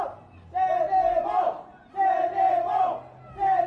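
Loud shouting voices: drawn-out yells one after another, roughly every second and a half, each sliding down in pitch at its end, with short quieter gaps between.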